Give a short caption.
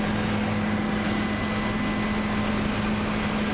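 Helicopter in flight heard from inside the passenger cabin: a steady engine and rotor drone, with a strong low hum and several fainter steady whining tones above it.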